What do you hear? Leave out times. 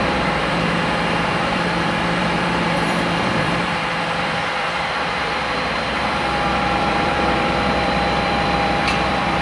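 Heavy fire truck engines running steadily, a constant drone with several steady whining tones.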